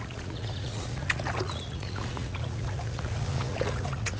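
Kayak paddle dipping into canal water, with drips and small splashes off the blades, over a steady low hum.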